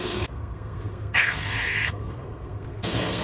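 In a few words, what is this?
spray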